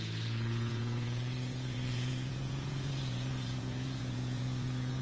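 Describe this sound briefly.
Diesel pickup truck engine running under load off-road, its revs rising and falling.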